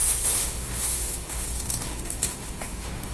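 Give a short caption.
Fingers mixing and squishing cooked rice on a steel plate, faint, with a few light clicks.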